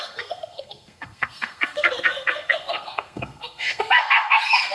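Laughter: a rapid string of short ha-ha pulses that breaks off and starts again several times.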